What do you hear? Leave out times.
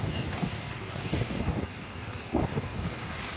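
Street traffic noise: a steady vehicle rumble with a few louder thumps.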